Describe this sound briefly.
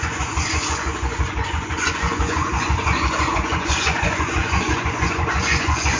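Massey Ferguson 260 tractor's diesel engine idling steadily, with an even, low pulsing beat.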